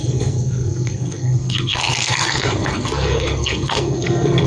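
Biting into a deep-fried bánh gối (Vietnamese fried dumpling) with a crunch of its crisp pastry crust about two seconds in, then chewing with a few sharp crackles.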